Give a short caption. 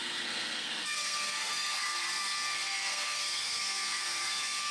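Multi-rip circular saw edging machine starting up with a quickly rising whine.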